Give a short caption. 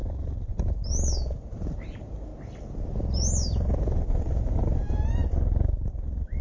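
Wind buffeting the microphone with a loud low rumble that rises and falls, over garden birds giving short high calls and chirps.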